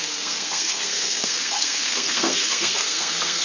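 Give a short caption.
Strips of sirloin sizzling in a frying pan on a gas stove: a steady hiss.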